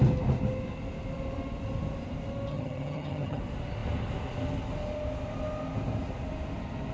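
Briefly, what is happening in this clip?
Keio Line electric train heard from inside the passenger car, accelerating: the traction motor whine, several tones together, rises steadily in pitch over the rumble of the wheels on the rails.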